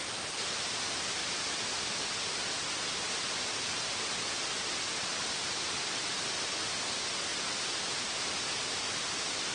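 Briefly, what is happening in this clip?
A 60 m waterfall spilling in many thin streams down a stepped rock face: a steady, bright hiss of falling water that never changes.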